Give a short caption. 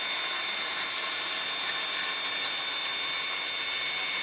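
Milwaukee M18 cordless track saw making a shallow scoring cut along its guide rail: a steady high-pitched motor whine with the blade at speed.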